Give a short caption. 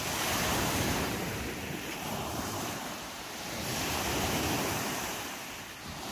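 Small waves breaking and washing up a sandy beach.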